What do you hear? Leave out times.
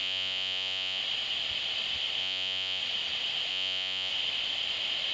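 Handheld HF35C RF analyser's audio output hissing steadily like radio static, with three short clicks.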